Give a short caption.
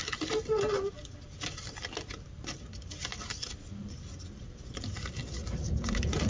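Paper cards being flipped and rustled on a Rolodex rotary card file: irregular soft clicks and paper rubbing.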